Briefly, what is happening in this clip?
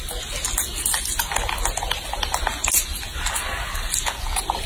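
A baby monkey chewing and smacking on soft food, making irregular small wet clicks, over a steady low hum.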